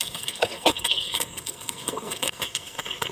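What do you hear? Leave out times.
A machete chopping green, freshly cut neem branches: irregular sharp knocks.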